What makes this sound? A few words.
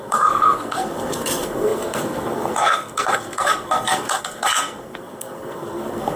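cookware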